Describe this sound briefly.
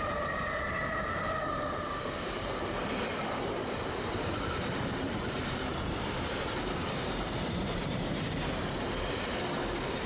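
Two HLE 13 electric locomotives hauling an intermodal container train approach and pass.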